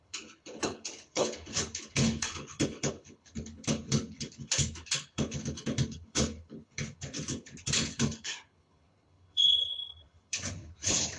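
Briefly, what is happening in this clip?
Irregular clicking, tapping and rattling of wires and a hand tool being worked inside a sheet-metal fluorescent light fixture on the ceiling, with a few brief high squeaks.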